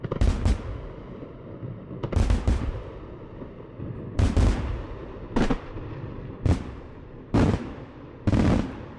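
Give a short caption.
Fireworks display.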